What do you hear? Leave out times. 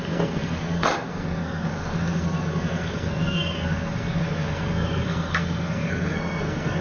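Hands working a plastic cable tie around a scooter's wiring harness.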